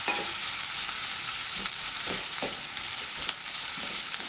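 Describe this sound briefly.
Onion, tomato and capsicum masala sizzling in oil in a non-stick kadai, with a wooden spatula stirring and scraping against the pan in irregular knocks.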